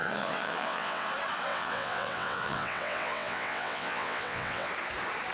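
Audience breaking into applause, a steady, even clapping that starts abruptly and holds at the same level.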